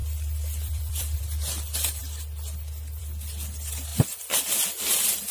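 Grass and reed stems rustling and crackling against the phone as it is held among them, with scattered handling clicks, louder near the end.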